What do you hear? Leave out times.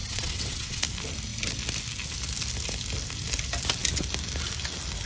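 Meat sizzling on a grill, with scattered sharp pops.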